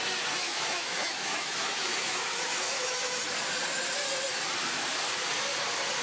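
Several 1/8-scale nitro buggies' glow engines running at once on the track, a steady high-pitched buzzing haze with faint wavering engine whines.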